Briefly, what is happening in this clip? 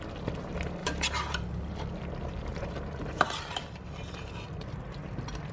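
A metal ladle stirring moringa leaves down into boiling chicken broth in a stainless-steel pot: a steady bubbling hiss.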